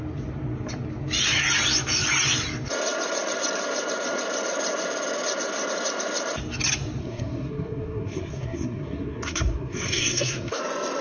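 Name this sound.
knife sharpener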